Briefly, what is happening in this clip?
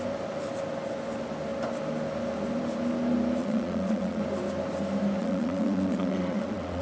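Soft rubbing and rustling of a strip of cotton wick being twisted and rolled to a point between fingertips, over a steady faint hum.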